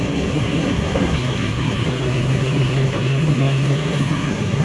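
Bus engine and road noise droning steadily inside the cabin as the bus drives.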